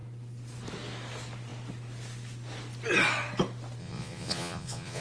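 A person's short breathy vocal sound, falling in pitch, about three seconds in, followed by a sharp click, over a steady low hum.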